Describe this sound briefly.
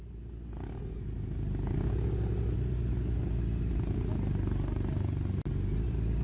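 Motorcycle engine running at low road speed, heard from the rider's own bike.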